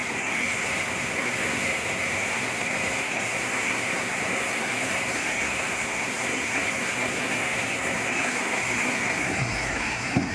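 Pallet changer of a Daewoo DHC 400 horizontal machining centre cycling behind the closed guard door: a steady hiss for about eleven seconds, with a few knocks before it stops sharply near the end.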